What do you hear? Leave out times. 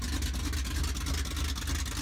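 Dodge Ram pickup's small-block 360 V8 with big ('meaty') cams idling with a crisp, choppy exhaust beat.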